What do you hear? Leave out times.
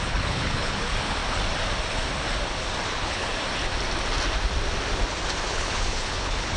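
Waves and boat wake washing and breaking, with wind buffeting the microphone as a low rumble. Outboard motors of passing boats run faintly underneath.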